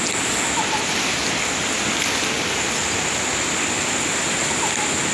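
Steady outdoor ambience dominated by a continuous high-pitched insect drone, with a few faint ticks and small bird-like chirps.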